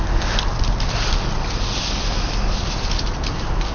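Steady outdoor background noise with faint rustling and light taps of the camera being moved and handled; no clear impact.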